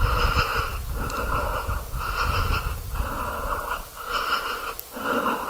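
A hiker's quick, faint breathing, in and out about once a second.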